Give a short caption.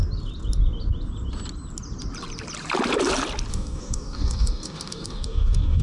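Small birds singing and chirping.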